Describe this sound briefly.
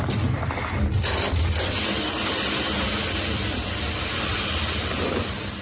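Wheat seed poured from paper bags into the seed box of a John Deere 8300 grain drill: a steady hissing rush of kernels into the hopper, in several long pours with short breaks between bags.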